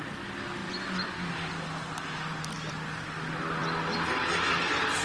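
Engine of a small pickup-bodied microcar driving along the track toward the listener: a steady low drone that grows louder and rises slightly in pitch near the end.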